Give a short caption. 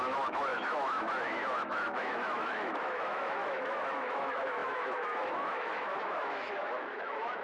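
CB radio receiver audio on channel 28: an unintelligible voice coming through static and interference.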